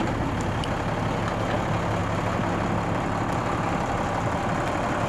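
A heavy military truck's diesel engine idling steadily, with a few faint clicks over it.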